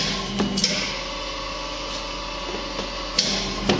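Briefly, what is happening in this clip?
Electric pizza dough divider running.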